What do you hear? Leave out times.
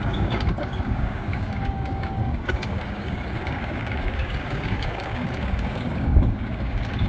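Kubota U30-5 mini excavator's diesel engine running while its hydraulics work the boom, arm and bucket, with a few clanks.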